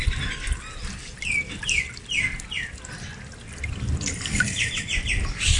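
Small birds chirping, short downward-sweeping notes repeated in quick series, over the faint splash of a small fountain jet falling back into a water jar, with low rumbles underneath.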